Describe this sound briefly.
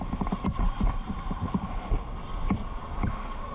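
Electric go-kart's motor whining, the pitch slowly rising and falling with speed, over heavy low rumble and frequent knocks.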